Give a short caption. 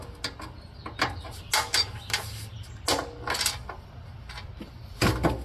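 Scattered sharp metallic clicks and knocks as the seat's steel slide bracket and shoulder bolts are handled and worked into place on a John Deere 216 lawn tractor's fender. There are about a dozen irregular knocks.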